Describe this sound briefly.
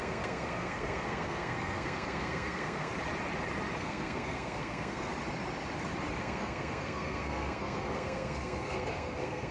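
Inside an MTR M-Train electric multiple unit running through a tunnel: a steady rumble of wheels on rail and a rattling car body.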